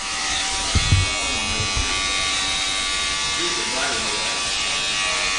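Handheld electric beard trimmer switched on and buzzing steadily as it is worked into a thick full beard.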